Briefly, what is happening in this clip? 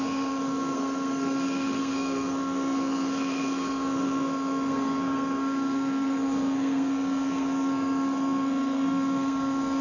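Steady electrical hum of medical equipment, holding several constant tones, with faint short beeps now and then.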